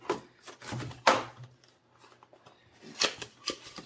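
Pocketknife blade slitting the tape seal on a small cardboard box, then the cardboard flap being pried up and the box handled: a series of short scraping and rustling sounds, the loudest a little over a second in.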